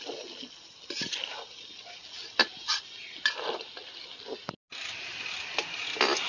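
Long metal slotted spoon scraping and knocking against an aluminium kadhai while frying onions and ginger-garlic paste are stirred, a scatter of sharp clicks and clanks over a steady hiss. The sound cuts out for a moment about two-thirds through.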